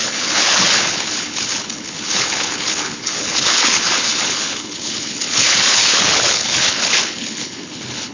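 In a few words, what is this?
plastic bag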